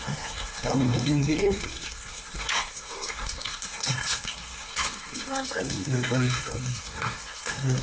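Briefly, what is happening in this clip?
Heavy rain falling as a steady crackling hiss, with scattered sharp clicks. A person's low voice comes through a few times.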